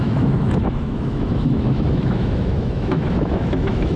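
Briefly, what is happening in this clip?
Mack Rides extended wild mouse coaster car running along its steel track: a steady, loud rumble and clatter of the wheels, with rushing air on the rider-mounted microphone.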